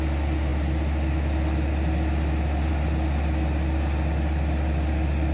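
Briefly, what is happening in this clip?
Concrete mixer truck's diesel engine running steadily while it discharges concrete down its chute.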